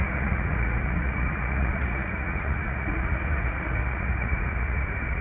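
Wind buffeting the microphone: a steady rushing hiss over a flickering low rumble, with no distinct events.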